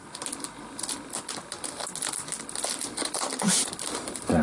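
Packaging crinkling and tearing as a small parcel is unwrapped by hand: a dense, irregular run of sharp crackles starting about a third of a second in.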